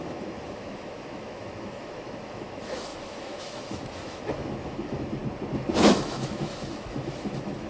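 Car driving through water-jet spray on a wet practice track, heard from inside the cabin: steady tyre and road noise with water spattering against the windscreen. A short, loud burst of noise comes about five and a half seconds in.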